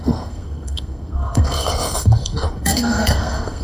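Metal spoons and forks clinking and scraping on ceramic plates, with chewing of a soft, wet spicy chatpate. Two sharper clicks stand out about two and a half seconds in.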